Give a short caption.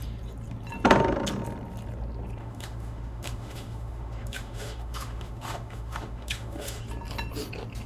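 Close-miked biting and chewing of a sauce-coated chicken drumstick: many small wet mouth clicks.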